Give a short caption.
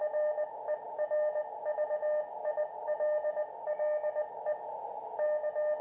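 A Morse code (CW) signal received on an Elecraft KX2 HF transceiver on the 20-metre band: one steady-pitched beep keyed on and off in dots and dashes, over a steady hiss of band noise narrowed by the receiver's CW filter.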